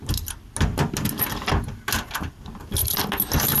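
Metal hand tools clinking and rattling against each other as a hand rummages through a toolbox drawer. The clinks come in scattered clusters and grow louder and busier near the end.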